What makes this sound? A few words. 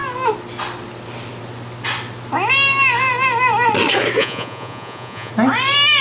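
cat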